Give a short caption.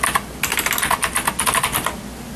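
Typing on a computer keyboard.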